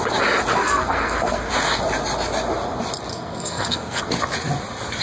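Two dogs play-fighting, with short, irregular dog vocalisations and scuffling as they wrestle.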